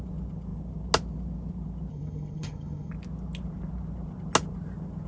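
Hands tying feathers onto a hook held in a fly-tying vise: a few small ticks and two sharp clicks, one about a second in and one near the end, over a steady low hum.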